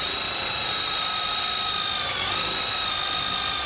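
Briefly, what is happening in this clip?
Power drill with a 5/8-inch bit boring a hole in a piece of wood: four quick blips of the trigger.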